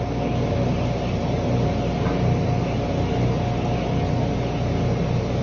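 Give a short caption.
Table saw running steadily with a constant motor hum, with a few sharp knocks of boards being handled.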